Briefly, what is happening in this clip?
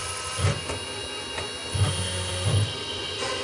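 CNC router spindle running with a steady whine as its small bit cuts into a wooden board. A low hum swells and fades in uneven pulses as the head moves along the cut.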